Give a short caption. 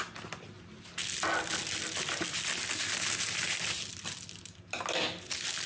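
A padded mailer crinkling and tearing as it is handled and ripped open, in uneven bursts.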